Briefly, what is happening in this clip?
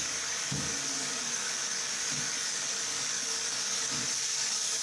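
Minced pork and chopped garlic sizzling steadily in a steel wok, with a metal spatula now and then clicking and scraping against the pan as it stirs.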